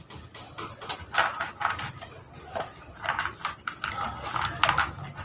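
Dog crunching dry kibble from a plastic bowl: irregular crisp chewing crunches, roughly two a second.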